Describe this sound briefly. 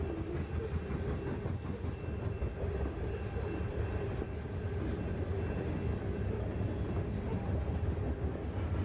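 Long freight train of covered hoppers and tank cars rolling past, a steady loud rumble of the cars and their steel wheels on the rails.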